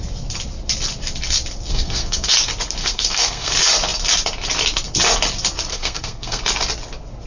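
A trading card pack's foil-lined paper wrapper being torn open and crinkled by hand: steady crackling, with a few louder crackles in the middle.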